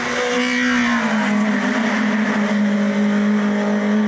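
Volkswagen Scirocco hill-climb race car's 1.6-litre four-cylinder engine running at high revs as it passes close by. Its pitch drops about a second in, then holds one steady note as it goes away.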